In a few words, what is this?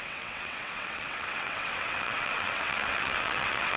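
waterfall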